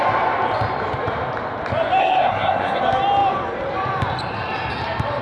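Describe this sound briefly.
Basketball practice in a gym hall: a basketball dribbling and bouncing on the hardwood court, under continuous overlapping voices of players and coaches calling out.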